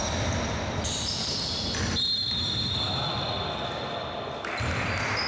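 Basketball game sounds in a gym hall: the ball bouncing and players' shoes on the hardwood court, over a steady noisy background with a reverberant hall sound.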